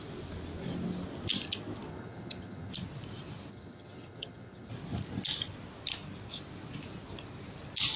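A pizza-cutter wheel pressed through a roll of yeast dough on a table, giving about ten sharp clicks spaced irregularly.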